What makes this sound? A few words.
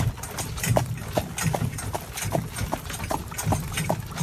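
horse hooves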